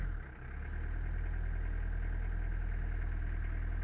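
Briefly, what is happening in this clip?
Toyota Hilux engine being cold-started on a flat battery.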